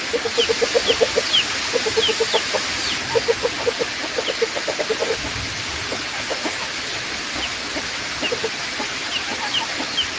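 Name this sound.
chicken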